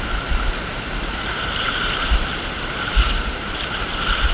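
Shallow river running over gravel, a steady rush of water, with uneven low buffeting of wind on the microphone.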